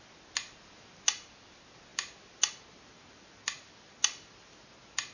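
A 6-volt relay clicks seven times at irregular intervals, pulling in and dropping out as a magnet is brought to and away from the reed-switch sensor that drives it.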